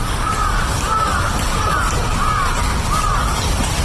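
Crows cawing in a steady run of short calls, about one or two a second.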